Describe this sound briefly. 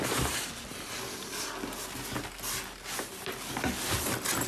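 Zippers being pulled and nylon fabric rustling as an Under Armour Undeniable 5.0 duffel bag is handled and a pair of sneakers is packed into it, with irregular scrapes and light knocks.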